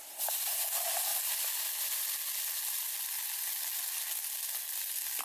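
Garlic cloves frying in oil in a pan, a steady sizzle that jumps suddenly louder about half a second in as wet boiled spaghetti goes into the hot oil, then keeps sizzling loudly.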